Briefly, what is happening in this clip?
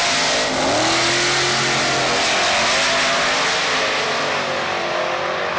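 Drag-racing street cars at full throttle pulling away down the strip, the engine note climbing in pitch several times as they accelerate.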